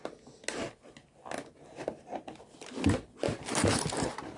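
Scissors cutting through thin clear plastic packaging, with crinkling of the plastic and scattered snips, busiest about three seconds in.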